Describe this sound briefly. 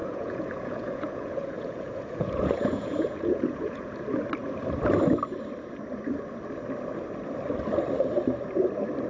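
Air bubbling underwater: a steady rush of bubbles, heard through the water.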